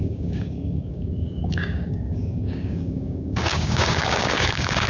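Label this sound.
plastic packaging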